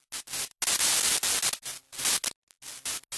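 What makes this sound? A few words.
static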